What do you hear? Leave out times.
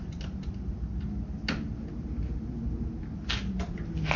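Hand tools clicking and clinking against metal and plastic while a ram air scoop's fasteners are worked on, a scatter of irregular sharp ticks and light knocks.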